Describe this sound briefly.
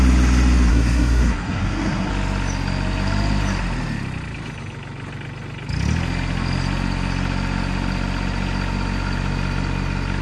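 A motor vehicle engine running and being revved up and down several times, with steadier stretches in between.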